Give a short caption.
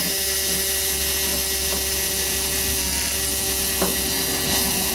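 Ford Model T trembler ignition coil buzzing steadily as its vibrator points fire sparks across a static spark gap.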